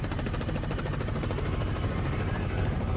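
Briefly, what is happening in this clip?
Helicopter in low flight heard from inside the cabin.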